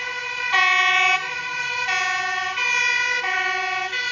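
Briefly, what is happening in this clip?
Two-tone sirens of Dutch fire engines on an emergency run, alternating between two pitches. The first siren fades as it moves away.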